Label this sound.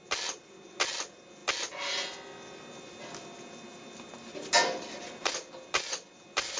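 welder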